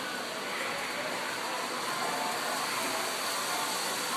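Steady, noisy background din with a faint murmur of distant voices.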